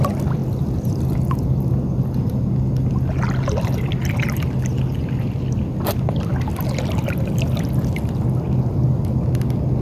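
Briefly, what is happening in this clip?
Lake water lapping and trickling against a small paddled boat close to the microphone, with scattered light clicks and knocks over a steady low rumble.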